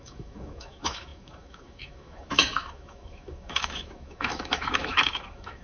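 Eating sounds: chewing and crackly handling of boiled crab legs. Mostly quiet at first with a single click, then a short crackle about two seconds in and a longer run of crackling from about four seconds on.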